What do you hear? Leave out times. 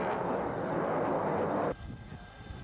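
F-14 Tomcat fighter jet making a low, high-speed pass.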